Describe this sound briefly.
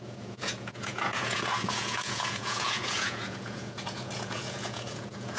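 Cardboard being torn and crinkled by hand and laid among kindling in a wood stove's firebox.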